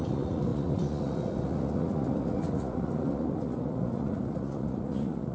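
Steady engine and road noise heard from inside the cabin of a moving coach bus, with a low, even drone.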